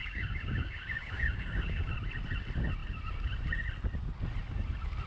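Sea wind buffeting the microphone in a steady rumble, with a wavering higher whirr over it that drops away about three and a half seconds in and comes back near the end.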